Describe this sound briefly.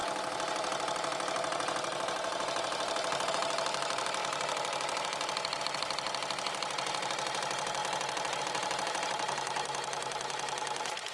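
Melco EMT10T ten-needle commercial embroidery machine stitching: a steady, rapid mechanical clatter of the needle striking over and over as the hoop moves.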